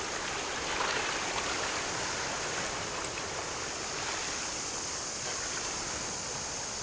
萊萊地質區, Gongliao District - Rocks and waves
Rocks and waves
Zoom H6 MS+ Rode NT4